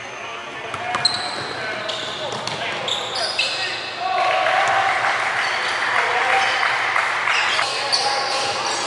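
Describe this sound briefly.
Live game sound in a gym: a basketball bouncing on a hardwood court amid players' voices calling out, echoing in the large hall. The voices swell into louder shouts a few times.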